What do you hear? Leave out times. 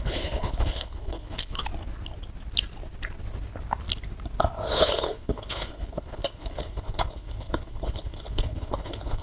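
Close-miked eating of spicy instant noodles in broth with meatballs and boneless chicken feet: noodles slurped in several short swells, wet chewing, and a metal fork and spoon scraping and clicking in the bowl, over a steady low hum.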